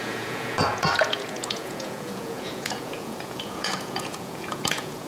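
Glaze being emptied from a glass mixing bowl into a saucepan: a silicone spatula scraping the bowl, with a cluster of sharp clinks about half a second in, then single clinks of the glass bowl against the pan about once a second and a louder knock at the end.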